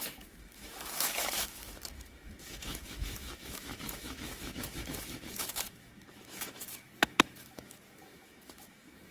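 Bamboo being split and stripped by hand: irregular fibrous tearing and scraping, with two sharp clicks about six and a half seconds in.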